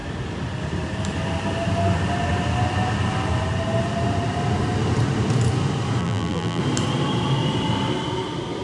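JR West 225 series electric train pulling out and accelerating: the inverter-driven traction motors give a whine that rises slowly in pitch over the rumble of the wheels on the rails, with a few sharp clicks from the running gear.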